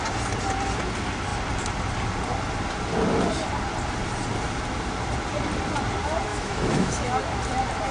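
Steady rumble and running noise inside a moving Amtrak passenger coach, with a murmur of voices under it. There is a single sharp click near the end.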